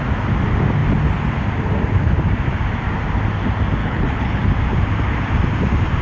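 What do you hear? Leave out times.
Steady road traffic noise, a continuous rumble of passing vehicles that stays loud throughout.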